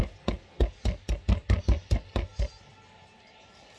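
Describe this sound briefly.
Metal spoon stabbing again and again into a frozen purple fruit mixture in a bowl, breaking it up.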